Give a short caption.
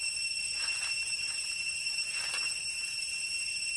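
Steady, high-pitched drone of insects in the forest canopy, unchanging throughout.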